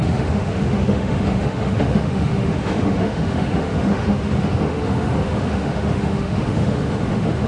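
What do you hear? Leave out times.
Long escalator running: a steady mechanical rumble from the moving steps and drive, with a faint steady hum.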